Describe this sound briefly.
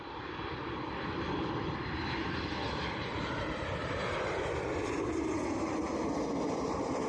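Boeing 787-10 airliner on final approach passing low overhead.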